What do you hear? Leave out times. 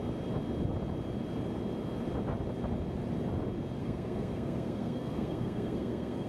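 Jet aircraft engines running steadily, a broad rumble with a thin, high, steady whine over it.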